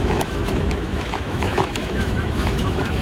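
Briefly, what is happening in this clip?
Busy pedestrian street ambience: indistinct chatter of passers-by over a steady low rumble of wind on the microphone.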